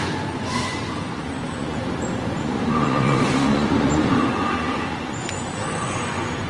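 Garbage truck's diesel engine running out of sight, with a couple of brief hisses.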